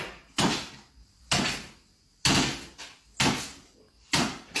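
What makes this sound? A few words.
dog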